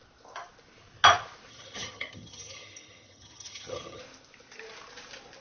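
Hands working the raw skin of a stuffed turkey, pulling and tucking it: soft, irregular wet squelching and rustling, with one sharp knock a little over a second in.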